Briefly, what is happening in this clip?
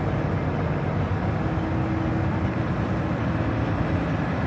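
Fire engine's pump running steadily under load, driving a high-pressure water jet through a hose.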